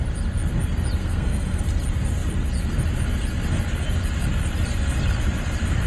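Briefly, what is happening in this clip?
Steady wind rumbling and buffeting on the microphone outdoors, with a few faint high bird chirps.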